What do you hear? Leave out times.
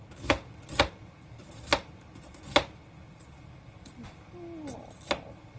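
Kitchen knife slicing an onion on a plastic cutting board.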